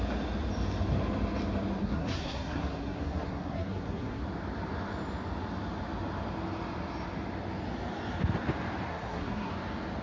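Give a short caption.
Freight train passing on the rails: a continuous low rumble with wheel squeal and rail clatter, mixed with the running of an EMD GP-series ("Geep") diesel switching locomotive.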